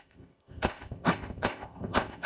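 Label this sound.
pistol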